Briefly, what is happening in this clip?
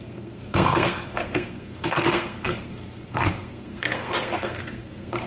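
Small plastic toy monster trucks and translucent plastic building tiles clicking and clacking together as the trucks are set into a box made of the tiles on a tabletop.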